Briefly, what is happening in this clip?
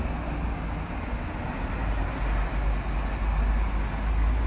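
Street traffic on a wet road: cars passing, with tyre hiss on the wet asphalt.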